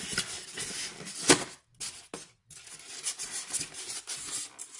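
Rustling and clattering of packaging and parts being handled while a new ATV winch kit is unpacked, with one sharp knock about one and a half seconds in.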